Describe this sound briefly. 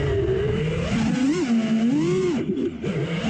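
Brushless motors and 4.9-inch props of a 4S FPV quadcopter whining in flight.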